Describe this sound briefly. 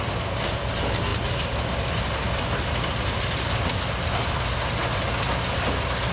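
Combine harvester running steadily at work: a low, even engine note under a dense mechanical noise that does not change.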